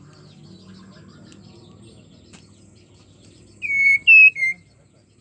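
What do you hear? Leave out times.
Female white-rumped shama (murai batu) giving loud, clear whistled notes, each sliding down in pitch.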